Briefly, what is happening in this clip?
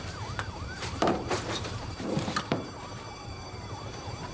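Emergency-vehicle sirens wailing in the distance, several overlapping glides.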